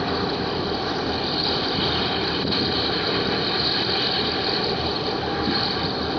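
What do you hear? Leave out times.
A boat's diesel engine running steadily, a constant drone with fixed steady tones over it, broken by occasional short thumps.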